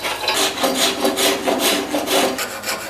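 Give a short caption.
Knife blade paring and scraping a wooden sabre grip clamped in a vise.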